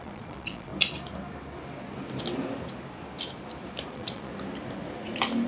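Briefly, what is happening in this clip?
Silk suture packet being torn open by hand and its paper inner folder handled: scattered sharp crinkles and crackles of foil and paper.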